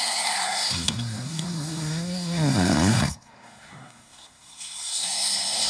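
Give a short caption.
An animal making two long, rasping, snore-like sounds with a wavering pitch.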